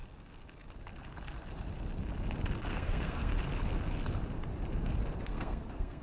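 Wind buffeting a helmet-mounted camera's microphone while riding a mountain bike, getting louder about one and a half seconds in as speed builds on the dirt trail. A few scattered clicks and rattles from the bike over rough ground.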